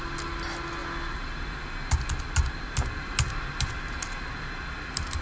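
Typing on a computer keyboard: faint, irregular keystrokes, a few at a time, as a short name is entered.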